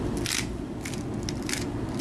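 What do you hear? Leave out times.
Aolong v2 3x3 speedcube being turned quickly through a G-perm algorithm.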